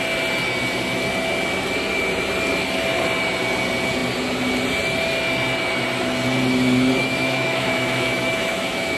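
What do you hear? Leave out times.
Shark Navigator upright vacuum cleaner running on carpet: a steady motor hum with a constant high whine.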